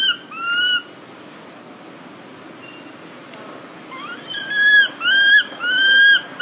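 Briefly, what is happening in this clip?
Baby macaque crying.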